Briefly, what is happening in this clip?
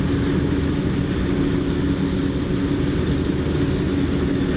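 John Deere self-propelled forage harvester chopping standing maize, its engine and cutterhead making a steady loud drone with a low hum, together with the tractor pulling the silage trailer beside it.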